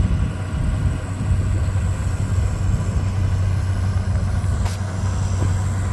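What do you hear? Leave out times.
Passenger train hauled by a Shay geared steam locomotive rolling slowly past: a steady low rumble of the coaches on the rails, with faint wheel clicks.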